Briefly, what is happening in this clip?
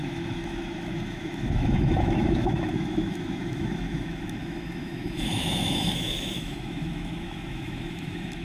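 Scuba diver breathing through a regulator underwater.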